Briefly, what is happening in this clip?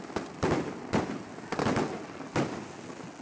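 Consumer aerial fireworks going off in quick succession.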